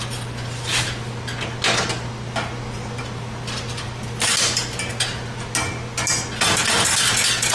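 MIG welder laying short tack welds on steel: a brief crackling burst about halfway through, then several more in quick succession, over a steady low shop hum.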